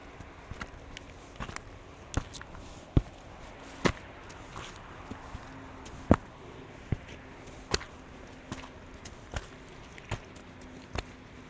Soundscapes > Nature
passi montagna (mountain climbing steps)
cellphone recording of trekking steps on mountain path